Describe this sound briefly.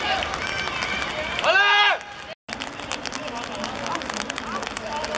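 Players on a football pitch shouting and calling to one another over background chatter.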